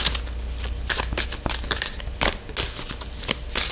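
A deck of oracle cards shuffled by hand: faint, irregular card flicks and taps, several a second.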